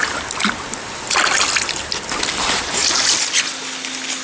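Trout stream water running and splashing, with scattered short splashes and knocks.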